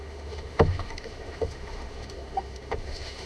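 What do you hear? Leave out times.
Kayak being paddled through light chop: paddle strokes splashing and dripping, with a few sharp knocks on the hull.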